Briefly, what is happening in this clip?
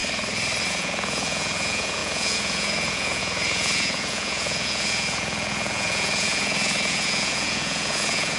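Military helicopter running steadily, its turbine engines giving a high whine over the rotor noise.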